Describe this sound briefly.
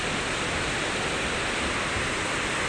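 The Swat River in heavy flood: fast, muddy floodwater rushing and churning with a steady, loud rush of turbulent white water.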